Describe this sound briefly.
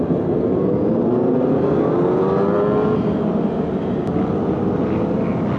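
A pack of many motorcycle engines running together, with a steady engine din and several quick rev blips that rise and fall sharply in pitch.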